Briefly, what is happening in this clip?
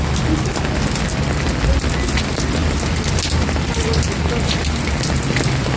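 Steady rain falling on wet pavement, with many sharp individual drops and drips splattering close by.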